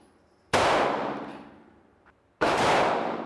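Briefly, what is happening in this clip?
Bond Arms Bullpup 9 pistol firing 9mm: four loud shots.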